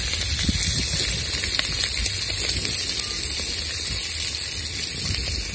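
Dried fish (tuyo) frying in an aluminium pot over an open wood fire: a steady sizzle with small crackles from the burning wood.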